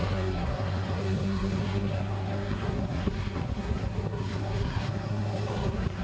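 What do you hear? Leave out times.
DJI Phantom quadcopter's four propellers and motors running in flight, heard close up from the camera it carries: a loud, steady buzzing whose pitch wavers up and down as the motors change speed to manoeuvre.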